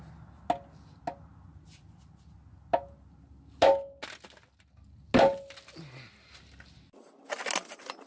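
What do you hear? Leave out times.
Mallet blows on a rusty stamped-steel oil pan, each a sharp knock with a short ring, struck to break the RTV sealant's hold on the engine block.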